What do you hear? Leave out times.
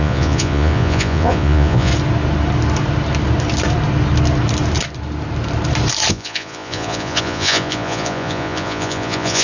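Clear plastic shrink-wrap crinkling and tearing as a small cardboard box is unwrapped and handled, with irregular rustling and sharp crackles.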